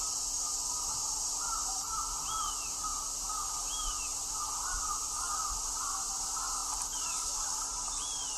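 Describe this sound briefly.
Crows cawing.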